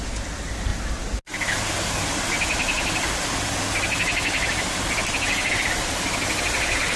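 Short, rapidly pulsed trilling calls from a small animal, repeating about once a second, over a steady rush of flowing water. The calls begin after a brief dropout about one and a half seconds in.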